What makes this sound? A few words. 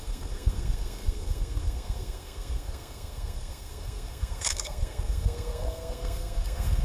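camera shutter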